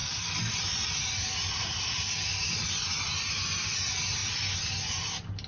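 Aerosol spray-paint can spraying in one long continuous hiss that cuts off suddenly near the end.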